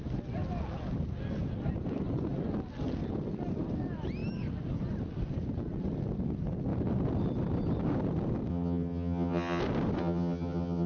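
Wind buffeting the microphone in a loud, steady low rumble, with scattered distant voices calling out across an open rugby pitch.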